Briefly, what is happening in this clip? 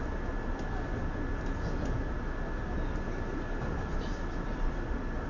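Running noise of a JR Central 117 series electric train heard from inside the cab at speed.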